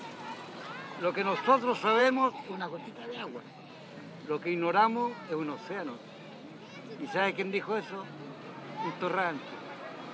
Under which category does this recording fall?
Speech > Solo speech